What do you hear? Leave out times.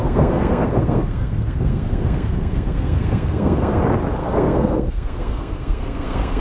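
Strong wind buffeting the microphone of a camera carried down a snowboard run, with surges of a snowboard's base and edges scraping over packed snow.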